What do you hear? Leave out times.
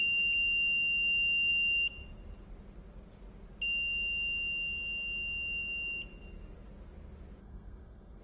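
Kingbolen BF200 brake fluid tester sounding its alarm.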